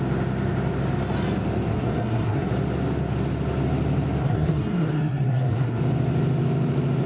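Truck engine running steadily while cruising on the highway, heard from inside the cab over tyre and wind noise; the engine's low note grows louder about four and a half seconds in.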